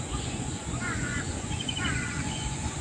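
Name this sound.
crow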